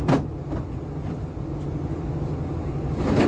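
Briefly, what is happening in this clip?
A steady low machinery drone, with a series of knocks and thuds from produce and crates being shifted and set down.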